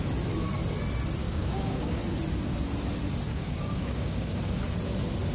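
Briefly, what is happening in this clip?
Steady high-pitched drone of insects, unbroken, over a low background rumble.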